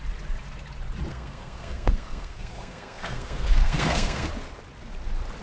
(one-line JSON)
{"title": "Marina District, San Francisco, CA, USA - Wave Organ Recording", "date": "2014-10-12 13:00:00", "latitude": "37.81", "longitude": "-122.44", "timezone": "America/Los_Angeles"}